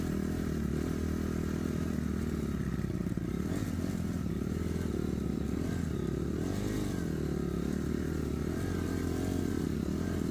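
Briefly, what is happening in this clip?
Honda CRF250 dirt bike's single-cylinder four-stroke engine running under way, its revs rising and falling with the throttle.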